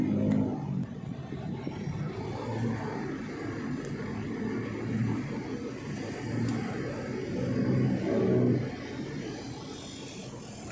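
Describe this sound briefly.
Vehicle driving in city traffic: steady engine and road noise.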